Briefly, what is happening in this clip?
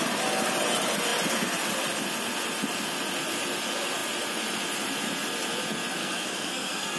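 Hot air rework gun blowing steadily onto a phone's logic board, an even rushing hiss of air that hardly changes.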